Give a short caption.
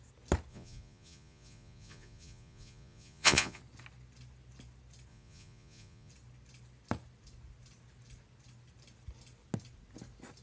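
Plastic bottles and packaging handled in a cardboard box.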